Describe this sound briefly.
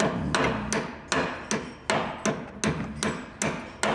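Hand hammer striking a metal punch held against the truck's front suspension to drive a stuck ball joint free.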